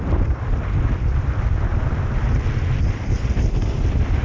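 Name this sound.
wind noise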